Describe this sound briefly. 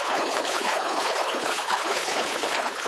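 Shallow stream trickling and flowing, with scattered splashes of feet wading through the water.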